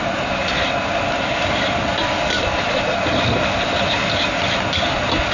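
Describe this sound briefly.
Metal spatula scraping and clanking against a large wok during stir-frying.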